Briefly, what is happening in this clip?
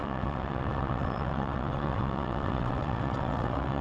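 A heavy vehicle's engine running steadily over street traffic noise.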